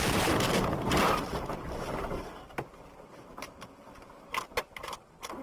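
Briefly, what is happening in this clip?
Car cabin noise heard through a dash camera.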